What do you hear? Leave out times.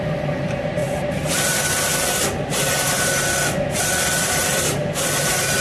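Roland SP-540V wide-format inkjet printer printing its head-alignment test pattern at head-height high. After a quieter hum.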